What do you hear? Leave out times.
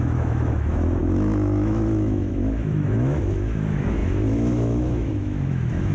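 2018 Husqvarna FC450 motocross bike's single-cylinder four-stroke engine running hard under riding load, its pitch climbing and dropping over and over as the throttle is worked and the gears change.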